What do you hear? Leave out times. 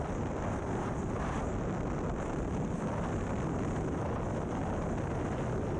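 Freefall wind rushing at high speed over an arm-held action camera's microphone during a tandem skydive: a loud, steady buffeting rush of air.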